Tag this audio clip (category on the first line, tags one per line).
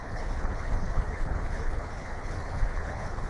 Soundscapes > Nature
alice-holt-forest
field-recording
natural-soundscape
nature
phenological-recording
raspberry-pi
soundscape